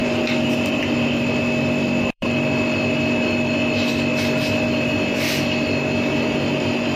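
Steady electrical hum with a faint high whine over it, with a brief dropout a couple of seconds in and a few faint clicks later on.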